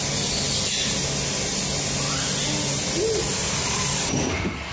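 Steady high-pitched hiss that cuts off suddenly about four seconds in, with faint short squeaks now and then.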